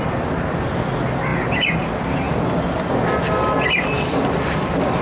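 A bird chirping: four short, high calls about every two seconds over a faint steady background.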